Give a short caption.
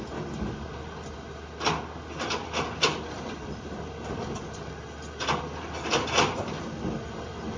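Tata Hitachi 200 hydraulic excavator's diesel engine running steadily while its bucket digs into rock and soil.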